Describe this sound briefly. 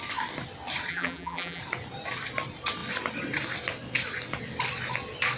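Steady high trilling of insects.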